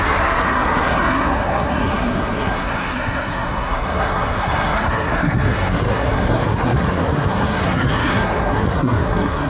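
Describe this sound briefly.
Airbus A330-300 jet engines at takeoff thrust as the airliner rolls and climbs away.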